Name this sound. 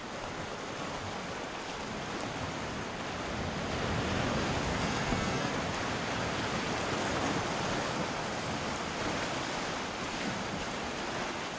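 noise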